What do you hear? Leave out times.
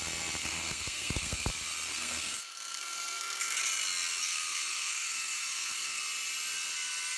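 Haimerdinger LB168 18 V brushless cordless angle grinder with a 125 mm cut-off disc running at speed and cutting into a metal tube: a loud, steady high whine over grinding noise.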